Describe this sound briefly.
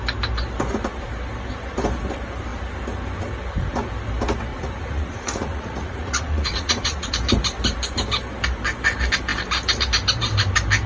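Cockatiel tapping its beak rapidly against a mirror, in runs of quick clicks.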